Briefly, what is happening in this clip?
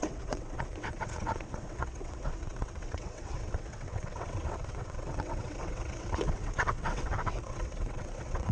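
Mountain bike riding down a dirt trail: tyres rolling over the ground with scattered rattles and knocks from the bike.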